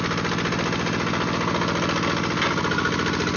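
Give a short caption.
Two-wheel walking tractor's single-cylinder diesel engine running steadily under load with a fast knocking beat as it tills a paddy field on cage wheels; it grows gradually louder.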